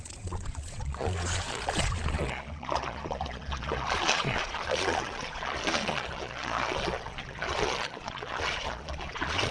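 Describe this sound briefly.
Wind rumbling across the microphone over choppy water lapping and slapping.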